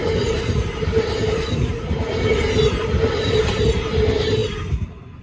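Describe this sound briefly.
Passenger train of stainless-steel coaches passing close by at speed.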